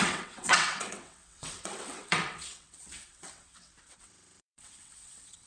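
Wooden skirting boards being handled and set into a wall corner: a few sharp wooden knocks in the first two and a half seconds, the loudest near the start, then softer rubbing and shuffling.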